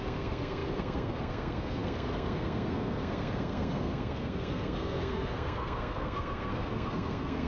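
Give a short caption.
Racing kart engine on a flying lap, its note rising and falling as the kart brakes for corners and accelerates out of them, under heavy wind noise on the onboard microphone.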